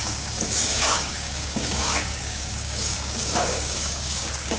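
Wooden spatula stirring and scraping thick moong dal halwa in a non-stick pan, several separate strokes over a faint steady sizzle of ghee on a low flame.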